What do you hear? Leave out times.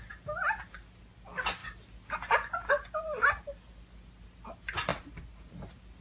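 A domestic cat yowling in a run of calls that bend up and down while it boxes with a dog.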